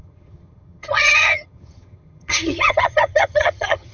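A high-pitched shouted "Twin!" about a second in, followed by a person laughing hard, in about eight quick loud ha's.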